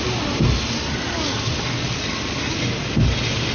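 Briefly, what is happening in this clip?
High-pressure water jet hissing steadily as it blasts grime off aluminium engine castings and an intake manifold, with a few short knocks along the way.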